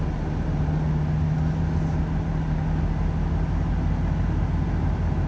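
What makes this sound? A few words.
truck engine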